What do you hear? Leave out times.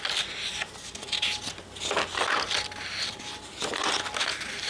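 Paper pages of a spiral-bound printed book being turned one after another: a run of separate rustles and page flips.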